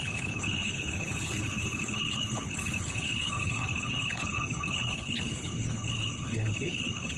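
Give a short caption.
Insect chorus of crickets calling steadily.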